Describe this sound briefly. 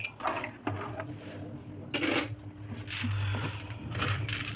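A steel ladle clinking and scraping against an aluminium pressure cooker pot as rice, vegetables and water are stirred, with many sharp metal clinks throughout.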